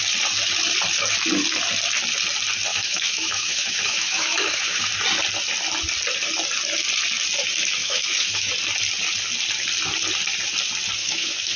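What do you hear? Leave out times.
Coated bread pieces deep-frying in hot oil: a steady sizzle with scattered sharp pops.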